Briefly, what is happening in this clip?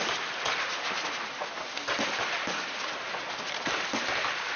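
Aerial fireworks display.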